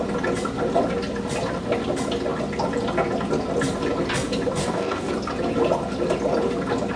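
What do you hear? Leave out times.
Steady sound of running, bubbling water, with frequent small clicks and splashes throughout.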